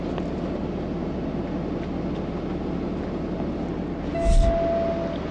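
Steady low rumble of the Peterbilt 579 truck's diesel engine idling, heard from inside the sleeper cab. About four and a half seconds in comes a single loud thump, followed by a brief steady tone lasting about a second.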